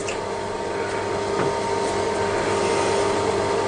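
Chopped cauliflower frying gently in a non-stick pan on low heat: a soft, steady sizzle that grows slightly louder, with a plastic spatula now and then lightly pushing the pieces around. A steady low hum runs underneath.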